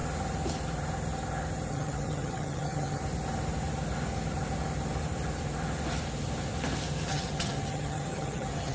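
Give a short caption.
Steady machine hum that holds several fixed tones, unchanging, like a motor or engine running at idle.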